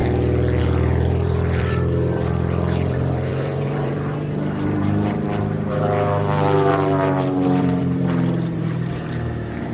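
Super Chipmunk aerobatic plane's piston engine and propeller droning steadily overhead during a manoeuvre. The pitch shifts and sweeps in the second half as speed and power change, and it is loudest about six and a half seconds in.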